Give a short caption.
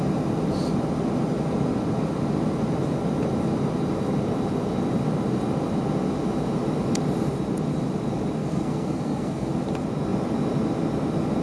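Steady cabin noise inside an Airbus A319 on the ground, its jet engines running evenly with no change in power.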